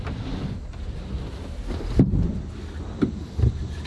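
Door of a small wooden outhouse being opened, followed by a few short knocks and bumps of handling.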